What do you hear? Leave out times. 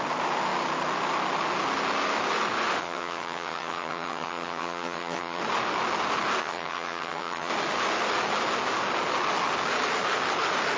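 Onboard sound of a Factory Five Racing roadster's V8 engine running hard at race speed, buried in heavy wind rush on the microphone of the open cockpit.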